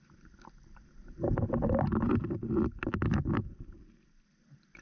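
Seawater surging and splashing over rocks, swelling for about two seconds and then dying away.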